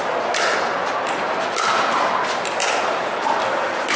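Pickleball rally: a paddle striking the hard plastic ball about four times, a sharp pop roughly every second, the last hit the loudest.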